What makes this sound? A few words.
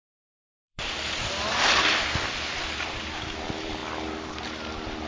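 wind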